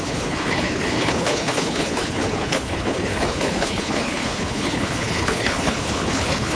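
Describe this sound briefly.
Cars of a long CSX mixed freight train (covered hoppers, boxcars and gondolas) rolling steadily past: a continuous rumble of steel wheels on rail with a clickety-clack over the rail joints.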